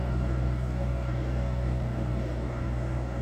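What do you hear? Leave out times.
Kubota KX155 mini excavator's diesel engine running steadily while the boom and arm are worked, with a few light clicks along the way.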